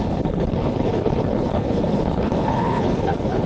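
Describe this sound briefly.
Strong wind buffeting the microphone.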